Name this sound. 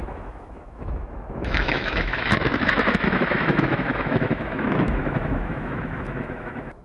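thunderstorm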